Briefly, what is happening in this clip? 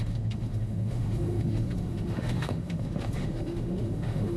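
Timbco feller-buncher's diesel engine running steadily under load, with a higher hydraulic whine that comes and goes as the head grabs and swings logs. A few sharp knocks of wood and steel break through.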